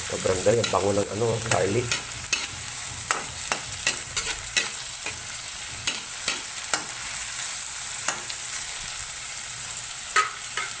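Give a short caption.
Chopped onion, garlic and tomato sizzling in oil in a steel wok, with a steady hiss. A metal spatula stirs them, clicking and scraping against the pan at irregular moments.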